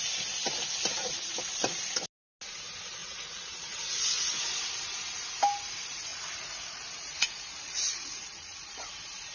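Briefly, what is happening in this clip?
Hot oil sizzling in an iron kadai as spices fry, with a metal spatula scraping and stirring the pan.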